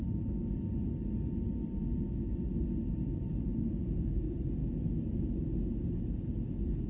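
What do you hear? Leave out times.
Airliner cabin noise during the climb after takeoff: the engines and airflow make a steady low roar, with a faint steady whine above it.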